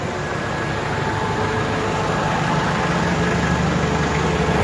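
A motor vehicle's engine running close by, a steady low hum that slowly grows louder.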